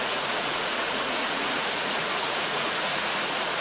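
Steady, even rushing of running water, such as a stream close by, with no breaks or changes.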